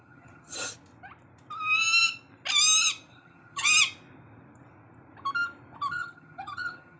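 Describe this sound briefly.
Alexandrine parakeet calling in irritation: a few loud rising screeches.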